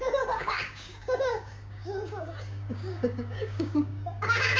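Toddler laughing in repeated short bursts and giggles, with a steady low hum underneath.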